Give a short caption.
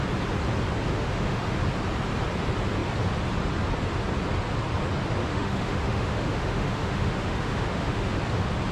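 Waterfall and mountain stream rushing steadily over rocks.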